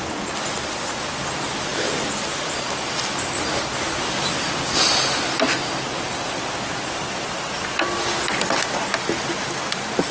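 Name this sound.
camera handling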